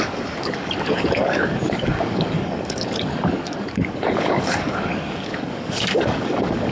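Water lapping and splashing against a small fishing boat's hull, with irregular small knocks and clicks.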